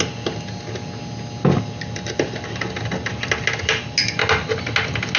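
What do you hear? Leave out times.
Scattered light clicks and taps as a battery isolator is handled and fastened down onto a carpeted mounting board.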